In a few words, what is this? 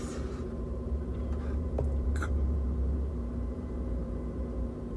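vaping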